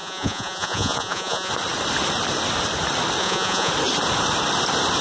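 Heavy storm rain with rushing floodwater: a steady hiss that grows louder over the first couple of seconds and then holds, with a few sharp taps in the first two seconds.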